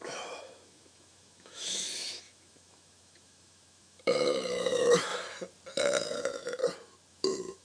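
A man belching loudly from chugging beer: two short breathy sounds first, then a long belch falling in pitch about three and a half seconds in, a second belch about five and a half seconds in, and a short one near the end.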